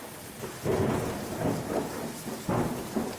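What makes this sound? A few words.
river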